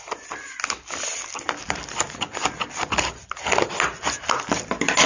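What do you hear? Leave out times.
Bubble-wrap packaging and a cardboard headset box being handled.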